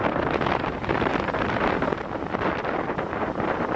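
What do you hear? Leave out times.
Wind buffeting the microphone held out of a carriage window of a train running at speed, with the carriages' running noise underneath. The wind drowns out the steam locomotive at the head of the train.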